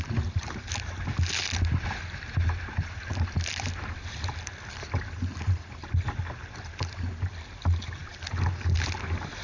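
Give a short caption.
Gusty wind buffeting the microphone in a low rumble, with water splashing against a kayak's bow at irregular intervals on choppy water.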